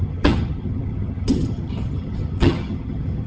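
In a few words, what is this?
window cleaning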